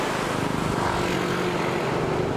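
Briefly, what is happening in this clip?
Wind rushing over the microphone, with road noise, while riding down a paved road.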